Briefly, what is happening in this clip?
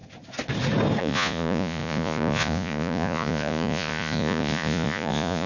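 Masons' steel trowels scraping up cement mortar and casting and spreading it on a brick wall.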